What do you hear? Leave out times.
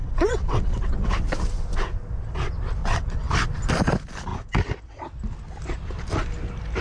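Dog panting hard in quick, rhythmic breaths close to a helmet-mounted microphone as it runs.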